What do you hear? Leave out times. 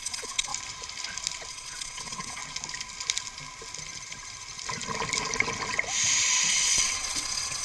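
Underwater sound of a scuba diver's regulator breathing.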